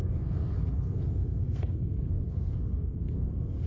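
A steady low rumbling noise with no distinct tone, and a faint click a little under two seconds in.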